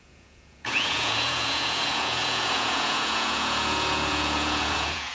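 Handheld power drill starting about half a second in with a whine that rises in pitch and settles, running steadily with a loud hiss for about four seconds, then winding down, as it works a bit into the metal strip screwed to the wooden hull.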